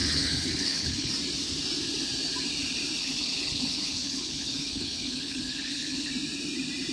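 Distant twin-engine jet airliner at low taxi thrust as it lines up on the runway: a steady engine hiss and whine over a low rumble, fading slightly.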